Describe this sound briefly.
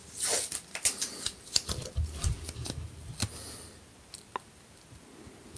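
Blue painter's tape being torn, crinkled and pressed around a small plastic action figure: faint, irregular rips and crackles.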